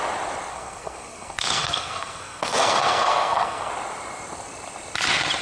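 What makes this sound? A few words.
Roman candle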